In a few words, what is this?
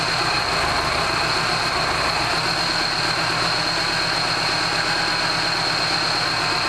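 car engine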